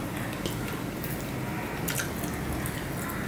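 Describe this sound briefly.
Wet chewing and mouth sounds of a person eating rice and curry with his fingers, with scattered sharp smacking clicks, and the squish of rice being mixed by hand on a steel plate. A steady low background noise runs underneath.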